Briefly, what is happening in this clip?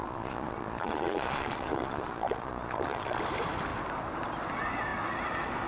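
Hooked fish splashing and thrashing at the surface close to the bank.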